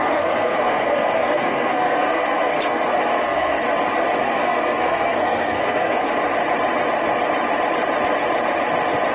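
Lionel 4850TM Trackmobile O gauge model running along three-rail track, a steady mechanical running noise, with a few light clicks about two and a half to four and a half seconds in.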